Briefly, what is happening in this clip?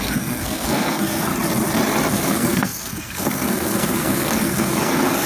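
Water from a garden hose spraying and splashing into a plastic kiddie pool as a dog bites at the stream and paws at the water.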